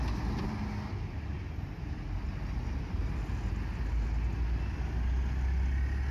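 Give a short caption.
Road traffic moving over a railway level crossing as the barriers lift: cars, trucks, a bus and motorcycles pass in swells of engine and tyre noise.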